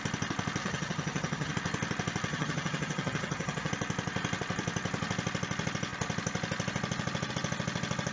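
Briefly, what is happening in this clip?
Briggs & Stratton 2 HP single-cylinder four-stroke engine running steadily at an even, rapid firing beat.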